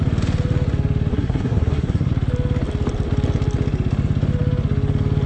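Motorcycle engine running steadily at an even, fast pulse while the bike is ridden along a rough dirt road.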